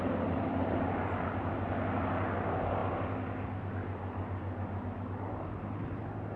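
Formation of Hawker Hurricane fighters passing overhead, the steady drone of their Rolls-Royce Merlin V12 engines loudest about two seconds in, then fading away.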